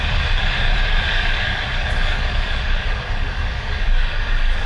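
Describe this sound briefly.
Honda CRF250L single-cylinder dirt bike running as it is ridden along a gravel track, engine, tyre crunch and wind on the helmet camera mixed together.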